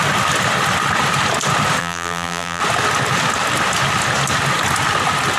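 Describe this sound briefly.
Rain falling on shallow water running over pebbles: an even watery hiss with scattered sharp drop ticks.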